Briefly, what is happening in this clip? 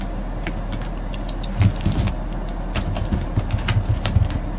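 A cat's paws thudding softly and claws catching on carpet tiles as it twists and pounces after a laser dot.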